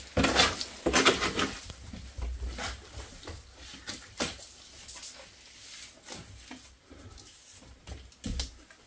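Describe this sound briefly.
Wet mud being scraped up and pressed and smeared by hand onto a mud-plastered stove chimney.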